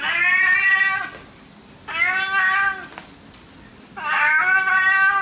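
Domestic cat meowing repeatedly: three long, drawn-out meows about two seconds apart, with a fourth starting at the very end.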